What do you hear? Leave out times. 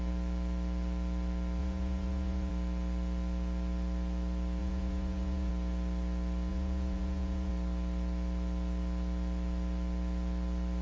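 Steady electrical mains hum with hiss and no other sound: the noise of a recording chain whose microphone is switched off, so none of the shop work comes through.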